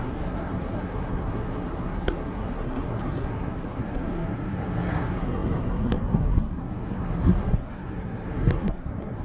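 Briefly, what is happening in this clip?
Steady road and engine rumble heard from inside a moving car's cabin.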